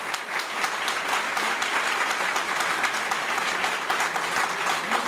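An audience applauding, with many hands clapping in a dense, steady patter that holds at an even loudness throughout.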